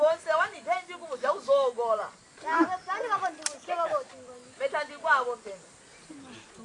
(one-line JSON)
{"title": "Damba Primary School, Binga, Zimbabwe - Lets dance…!", "date": "2012-11-05 11:36:00", "description": "…little drama plays and more singing and dancing…", "latitude": "-17.71", "longitude": "27.45", "altitude": "613", "timezone": "Africa/Harare"}